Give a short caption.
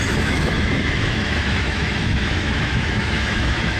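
Freight cars rolling past with a steady rumble and clickety-clack of the wheels over the rail joints.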